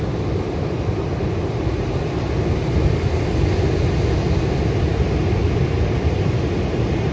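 Steady rumbling noise of surf breaking with wind buffeting the microphone.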